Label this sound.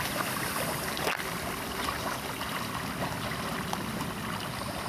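dog swimming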